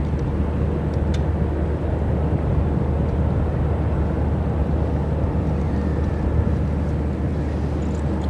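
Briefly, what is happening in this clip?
Steady low drone of a cruise ship's engines and machinery as she sails past, holding an even pitch and level throughout.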